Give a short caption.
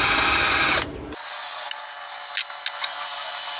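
Cordless drill boring a pilot hole into a snapped bolt in an engine cylinder head, as the first step before using a bolt extractor.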